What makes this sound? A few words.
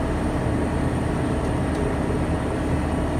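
machine hum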